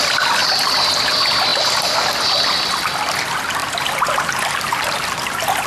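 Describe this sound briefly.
Steady trickling water.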